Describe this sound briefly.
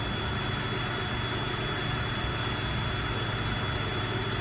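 An aquarium air pump hums steadily while an air stone bubbles in the tank. A thin, steady high whine runs alongside.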